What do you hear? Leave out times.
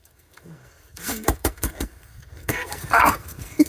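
Scuffling of a striped skunk at a seed dish on wooden deck boards, heard as irregular sharp clicks and taps.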